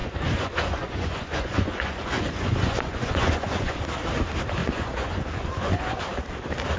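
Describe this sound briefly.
Wind rumbling on the phone's microphone, with scattered light knocks and rustles from movement.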